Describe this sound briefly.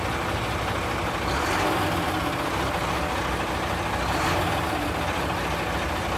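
UD Quester tractor-trailer's diesel engine running steadily, with short air-brake hisses a few times.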